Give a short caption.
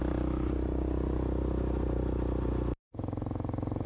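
Yamaha Raptor 700R quad's single-cylinder engine running as it is ridden, its pitch rising and falling with the throttle.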